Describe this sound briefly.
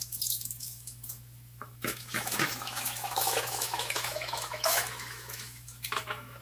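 Sake mash (moromi) poured from a bowl into a plastic funnel, splashing and dripping irregularly.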